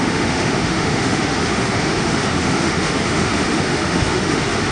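Waterfall pouring over rocks into a pool: a steady rush of falling, churning water.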